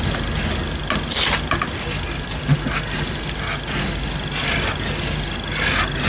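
Bone folder rubbed over freshly glued paper on a large card tag, pressing it flat. It makes a faint, dry rubbing, with a few brief scratchy strokes a little over a second in.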